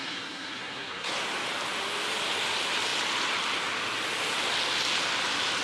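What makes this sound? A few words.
city ambience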